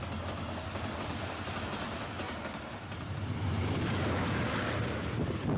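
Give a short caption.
Passenger trains passing close by, with the steady clatter of coaches over the rails.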